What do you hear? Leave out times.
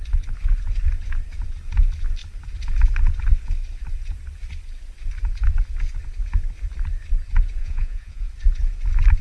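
Mountain bike riding down a rough dirt trail: wind buffeting the microphone as a heavy, uneven rumble, with the bike rattling and clicking over the bumps.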